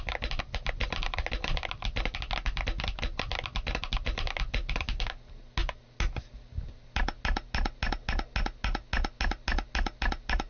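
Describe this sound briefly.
Mechanical keyboard typing: a Mxrskey CK650 aluminum gasket-mount 65% board with Leobog Ice Soul tactile switches and Feker CSA PBT keycaps, typed on fast and steadily.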